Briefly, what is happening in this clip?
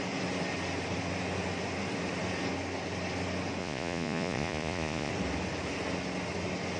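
Rice combine harvester running steadily while cutting and feeding ripe rice, heard from the operator's seat: an even engine hum under the dense noise of the cutting and threshing machinery.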